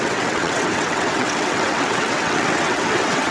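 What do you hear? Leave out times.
Torrential rain in a storm, a loud, steady rush that is heavy enough to drown out speech, falling on corrugated metal roofing.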